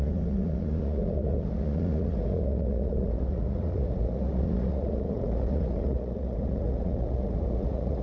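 Four-wheel-drive vehicle driving, with a steady engine and drivetrain rumble whose pitch wavers slightly.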